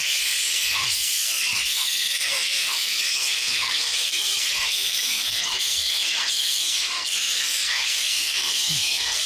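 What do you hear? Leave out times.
A large roosting colony of flying foxes (fruit bats) calling: a steady, dense chatter of shrill squeals and screeches from many animals at once.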